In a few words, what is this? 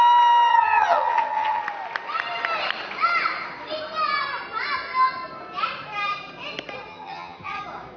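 children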